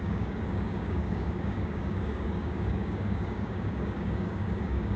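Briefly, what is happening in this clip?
Chicken wings deep-frying in hot oil in a kadai: a steady, even bubbling noise that sits low, with no distinct pops.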